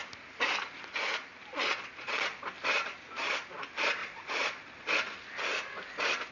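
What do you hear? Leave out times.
Hand-cranked toka chaff cutter chopping green sorghum (jowar) fodder.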